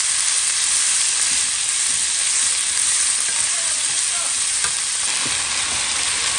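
Sliced onions frying in a little oil in a nonstick skillet, a steady sizzle, stirred with a wooden spatula that gives a few light taps against the pan.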